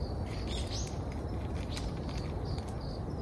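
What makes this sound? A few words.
campfire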